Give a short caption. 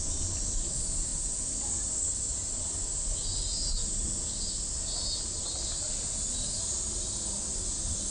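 Steady chorus of summer cicadas, a continuous high-pitched drone, over a constant low rumble.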